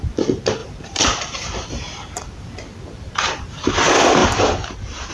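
Pages of a paperback colouring book being handled and turned: a few light clicks and rustles of paper, then a longer swish of a page turning about three seconds in.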